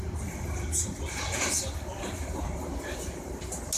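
Passenger train running, heard from inside the carriage as a steady low rumble, with brief hissy bursts over it.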